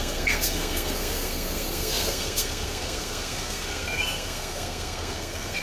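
Mercedes-Benz Citaro city bus engine idling with a steady low rumble, slowly growing fainter, with a few clicks and short high tones.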